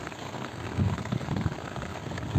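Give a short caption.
Steady rain falling on flooded paddy water, an even hiss, broken by irregular low thumps.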